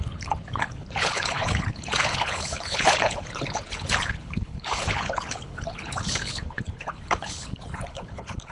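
Choppy water splashing and lapping against a kayak hull in irregular bursts, over a low, uneven rumble.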